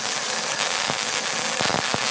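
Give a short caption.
MIG welding arc on 16 mm structural steel plate, crackling and sputtering steadily with sharp pops from the spatter, over a steady low hum.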